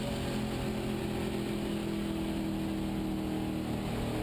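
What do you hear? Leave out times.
Race car engine heard from inside the cockpit, accelerating hard through the gears, its pitch climbing and dropping back at each upshift.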